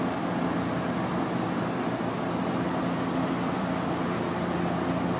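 Outdoor unit of a York heat pump running steadily: an even mechanical hum with several low steady tones.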